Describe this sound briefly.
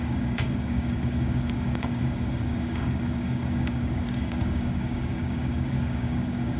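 Split logs burning in a wood stove, crackling with scattered sharp pops over a steady low hum.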